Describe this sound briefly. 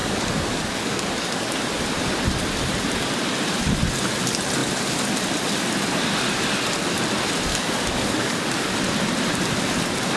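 Heavy rain pouring down as a steady, dense hiss of a downpour on street and pavement.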